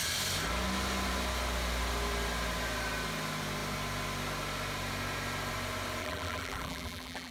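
Pontiac Vibe's four-cylinder engine starting at once: a brief burst of cranking that catches within about a second, the revs rising and settling into a steady idle, then the engine switched off near the end. A quick, clean start of the kind a strong, healthy battery gives.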